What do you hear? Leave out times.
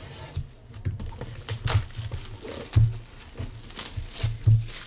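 Plastic shrink wrap crinkling and tearing as a sealed trading-card hobby box is cut open and unwrapped, with irregular rustles and clicks. Several sharp knocks come as the cardboard box and its metal tin are set on the table.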